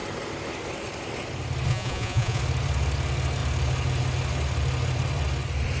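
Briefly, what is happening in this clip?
Car engine idling just after a cold start on polyurethane-filled engine mounts, a steady low hum heard from inside the cabin; the owner notes that it is not vibrating the dash.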